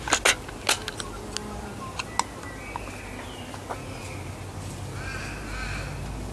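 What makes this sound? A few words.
film cartridge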